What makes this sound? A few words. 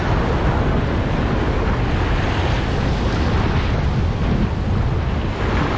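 surf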